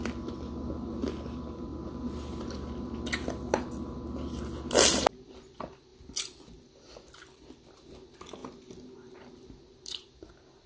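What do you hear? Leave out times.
Close-up crunchy bites and chewing of jocotes (small hog-plum fruits), heard as scattered crunches and mouth sounds.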